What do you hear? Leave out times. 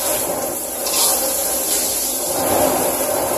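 Water spraying from a handheld shower head onto a piece of furniture and the shower floor: a steady rush of running water, its tone shifting now and then as the spray is moved.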